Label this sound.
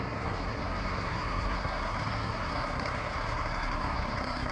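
tractor engine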